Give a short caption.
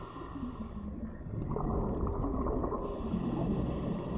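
Muffled underwater sound of scuba diving: a noisy wash with hissing and bubbling from the divers' regulators.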